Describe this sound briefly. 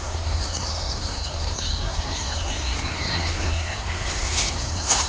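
Outdoor woodland ambience.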